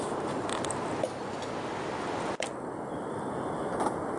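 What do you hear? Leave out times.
A steady rushing noise with scattered light clicks and a few sharper knocks.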